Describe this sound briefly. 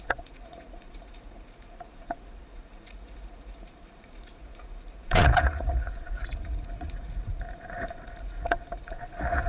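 Underwater recording.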